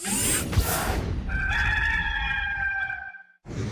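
A whooshing hit with a low boom, then a rooster crowing for about two seconds over a low rumble. It fades out just before the end.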